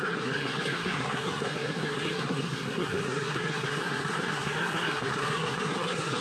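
Diesel locomotive engine running at a steady, unchanging note, the train out of sight behind the lineside fence.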